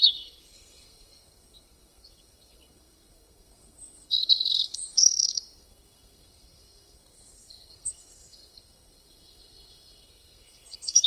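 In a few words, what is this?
bird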